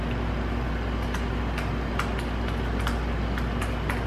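Typing on a laptop keyboard: short, irregular keystroke clicks, a few a second, over a steady low hum.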